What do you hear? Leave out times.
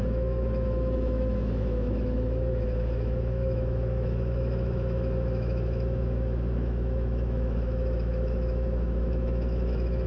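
John Deere 270 skid steer's diesel engine running steadily, heard from inside the cab.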